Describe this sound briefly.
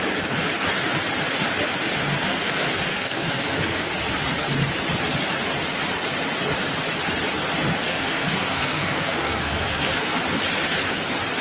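Rain falling steadily, a dense even hiss.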